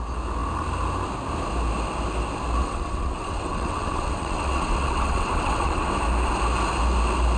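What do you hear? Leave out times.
Yamaha Fazer 250 motorcycle riding along a road: wind rushing over the microphone with engine and road noise.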